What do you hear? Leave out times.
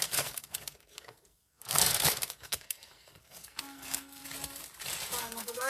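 Bags of chipboard and MDF embellishment pieces being rustled and rummaged through, crinkling in uneven bursts with short pauses.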